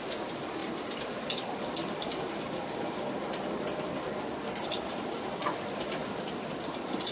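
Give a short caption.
Several Japanese Bobtail kittens eating wet cat food together from a plate: a continuous patter of small wet smacking, lapping and chewing clicks.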